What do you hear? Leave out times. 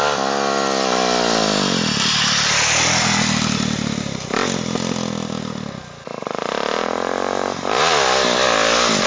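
Suzuki DR-Z400 supermoto's single-cylinder four-stroke engine breathing through a custom twin exhaust, accelerating hard through the gears on several runs. The pitch climbs and drops back at each shift, and grows louder as the bike comes close. The sound is coarse, as picked up by an action camera's microphone.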